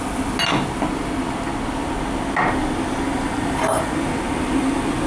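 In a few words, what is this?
dishes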